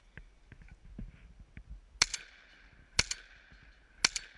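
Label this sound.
shotgun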